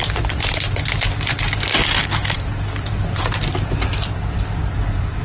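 A clear plastic bag and bubble wrap crinkling and rustling as they are handled, a dense run of crackles for about three seconds that then thins out to scattered crinkles.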